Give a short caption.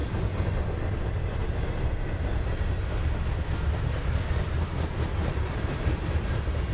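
Freight train cars rolling past at close range: steel wheels running on the rails, a steady low rumble with rapid clicks.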